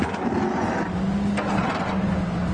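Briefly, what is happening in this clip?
Excavator's diesel engine running as it breaks up asphalt, with scattered cracks and crunches of pavement.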